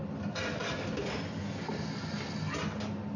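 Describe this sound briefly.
Busy café espresso-bar working sounds.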